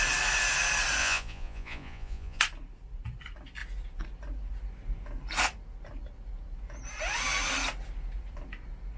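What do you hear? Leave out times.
Ryobi cordless drill running.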